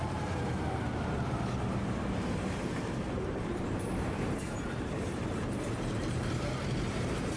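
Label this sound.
freight train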